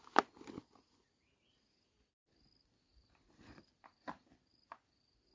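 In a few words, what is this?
sack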